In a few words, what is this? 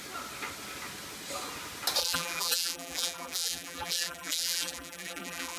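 spatula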